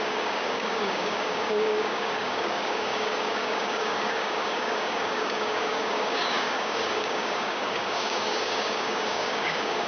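Steady room hum with a faint buzzing drone running through it.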